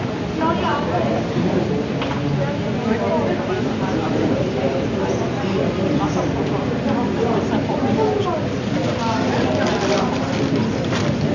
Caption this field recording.
(binarual) waiting in the line to the gate in the busy and crowded departure terminal